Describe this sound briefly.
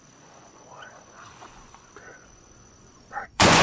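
Osceola wild turkeys calling.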